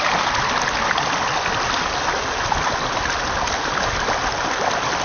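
Steady rushing of running water, like a small stream, starting abruptly.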